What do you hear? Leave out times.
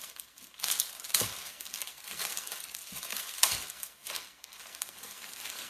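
Clear plastic bag crinkling and rustling as it is pulled off a backpack.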